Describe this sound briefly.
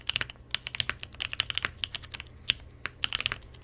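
Typing on a mechanical keyboard built with stock Gateron Cream Soda switches, GMK Devoted keycaps, TX stabilisers and a top-mounted POM plate with paper-towel and force-break mods.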